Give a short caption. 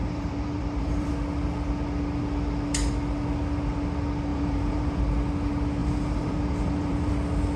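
Inside a DART 8510 class electric train.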